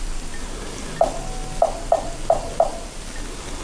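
Five soft, short clicks of key presses on a Dell XPS 15's Windows on-screen touch keyboard as letters are tapped on the touchscreen, irregularly spaced over about a second and a half, starting about a second in.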